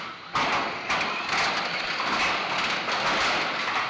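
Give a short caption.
Radio-controlled stock cars racing on a concrete floor. A steady whirr of small motors and tyres runs throughout, with frequent knocks and thuds as the cars hit each other and the steel rail around the track.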